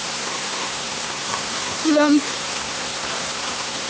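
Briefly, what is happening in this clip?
Firemaple Star X1 gas canister stove burning, a steady hiss with a faint hum while it heats food.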